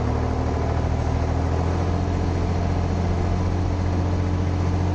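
Preet 955 tractor's 50 hp three-cylinder non-turbo diesel engine revving up on the hand throttle. It rises in pitch over the first two or three seconds, then holds steady near its top of about 2300 rpm with no load. Its note is likened to a Swaraj 960.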